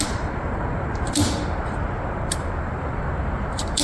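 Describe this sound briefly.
Irregular sharp clicks and knocks.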